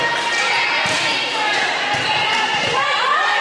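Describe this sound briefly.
Indoor volleyball rally: the ball struck again and again in serves, passes and hits, over a steady mix of players calling out and spectators talking, in a large gym.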